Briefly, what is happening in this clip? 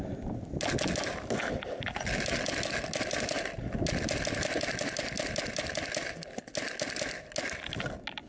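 Paintball markers firing rapid strings of shots, a fast run of sharp pops with short lulls between strings.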